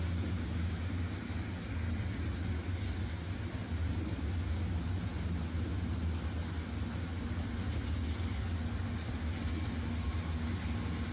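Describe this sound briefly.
A vehicle in motion, giving a steady low rumble with no sharp knocks or changes.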